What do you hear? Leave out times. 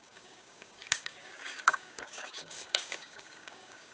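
Small fine-pointed parchment-craft scissors snipping through perforated parchment held on a fingertip.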